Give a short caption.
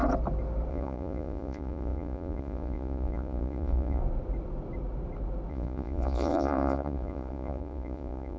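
Inside a car on a wet road: steady low road and engine rumble.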